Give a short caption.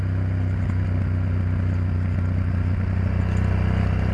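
Honda Varadero XL1000's V-twin engine under way.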